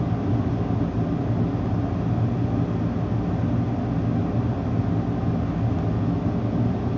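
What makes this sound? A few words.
fan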